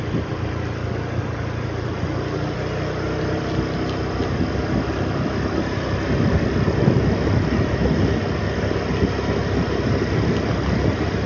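A vehicle's engine running as it drives along a road, with wind and tyre noise. It gets a little louder about halfway through.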